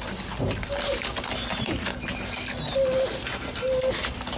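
German shorthaired pointer puppies nursing from their mother: quick clicking and smacking from the suckling, with a few short squeaks and whimpers.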